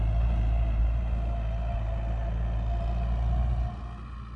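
New Holland TT4030 tractor engine running steadily, its sound dropping noticeably about four seconds in.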